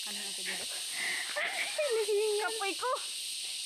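People talking over a steady high-pitched hiss that runs underneath throughout.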